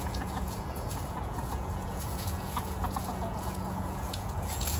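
Chickens clucking softly, a few short calls about three seconds in, over a steady low background noise.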